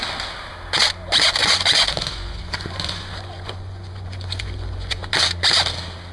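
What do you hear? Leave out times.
Airsoft M4-style rifle firing close by, sharp rapid clicks in short bursts and a single shot.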